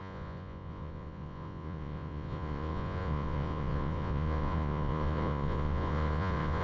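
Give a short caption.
Motorcycle underway, its engine running under a steady rush of wind.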